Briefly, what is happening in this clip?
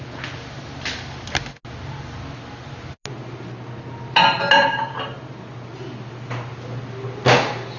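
Cookware and dishes being handled.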